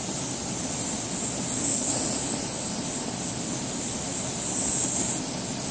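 Butane micro torch burning with a steady hiss, swelling louder about every three seconds as the flame is swept over a PLA print.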